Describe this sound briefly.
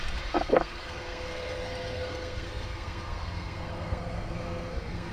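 An engine running steadily, a constant droning hum over a low rumble.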